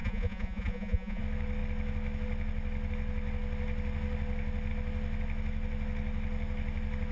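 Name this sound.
aircraft engine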